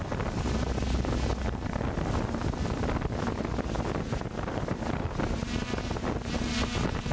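FPV quadcopter's motors and propellers buzzing steadily in flight, largely buried under heavy wind rush on its onboard microphone.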